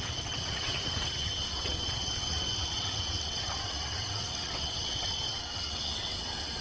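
Steady drone of insects, several high tones held evenly, over a low rumble.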